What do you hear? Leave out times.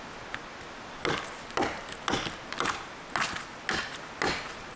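Large handmade bushcraft knife (the "Castoro" chopper) used like a hatchet, its blade chopping into a branch.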